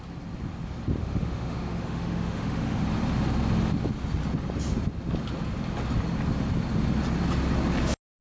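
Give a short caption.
Automated side-loader garbage truck with its diesel engine running steadily while the hydraulic arm handles a trash cart, with scattered clanks and knocks.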